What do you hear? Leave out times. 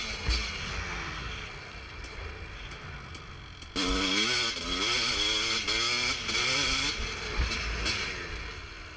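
Kawasaki KX250 motocross dirt bike engines revving up and down as they are ridden hard over dirt, the pitch rising and falling again and again.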